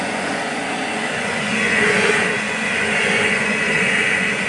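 Dirt Devil Featherweight upright vacuum running on high power, its brush roll spinning on low-pile carpet. A steady motor whine that swells a little about two seconds in and again near the end.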